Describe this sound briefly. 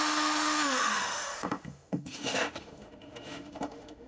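Hot-air heat gun running, a steady whine over rushing air.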